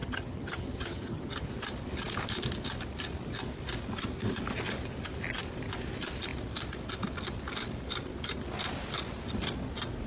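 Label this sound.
parking meter mechanism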